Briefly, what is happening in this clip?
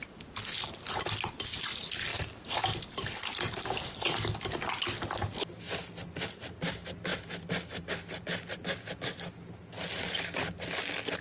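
Hands squeezing and kneading slime and gel water beads in bowls.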